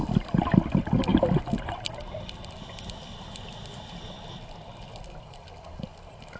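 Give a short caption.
Scuba diver's exhaled bubbles rushing and bubbling up from the regulator past the underwater camera, in long bursts.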